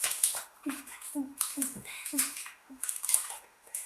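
Paper pages of a picture book being handled and turned, soft rustles and small clicks, with brief faint voice sounds from the child between them.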